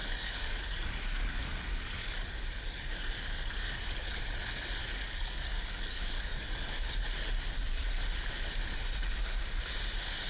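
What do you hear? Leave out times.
Water rushing and splashing along the hull of a Laser dinghy sailing fast in strong wind, with a steady low rumble of wind on the microphone.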